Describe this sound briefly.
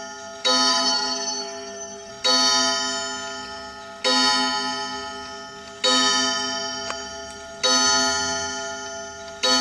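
Waltham pendulum clock ticking with light clicks from its movement as its hands are turned.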